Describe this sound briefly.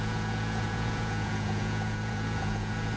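Nissan Sentra's carbureted four-cylinder engine idling steadily after its dirty carburetor was cleaned and its seized throttle valve freed.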